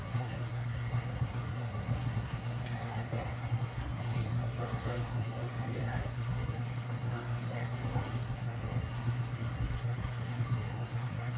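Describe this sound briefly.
A steady low machine hum.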